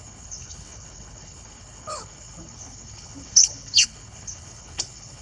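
Newborn macaque squeaking: about six short, high-pitched calls that each slide down in pitch, the two loudest close together a little past the middle.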